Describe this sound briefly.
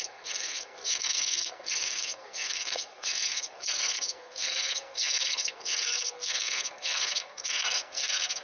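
A tube brush on a long rod scraping in and out of the soot-caked fire tubes of a Trevithick locomotive replica's boiler, sweeping them clean.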